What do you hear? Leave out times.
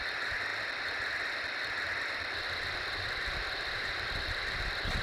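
Metal-tracked Taigen Tiger 1 RC tank driving over a rough dirt path, heard from a camera on its hull: a loud steady mechanical whine and hiss from its drive and running gear, with irregular low knocks and rumbles as the tracks roll over bumps.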